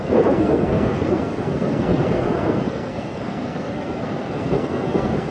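Wind buffeting the microphone over the steady wash of ocean surf breaking on a sandy beach.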